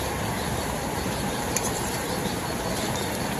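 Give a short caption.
Pork chops and sliced onion sizzling in their sauce in a wide metal pan, a steady hiss, with a few light clicks as metal tongs touch the pan.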